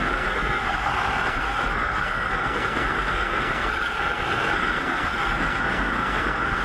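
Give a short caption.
Loud, steady rush of freefall air blasting over a skydiving camera's microphone, with deep buffeting rumble and a steady whistling tone running through it.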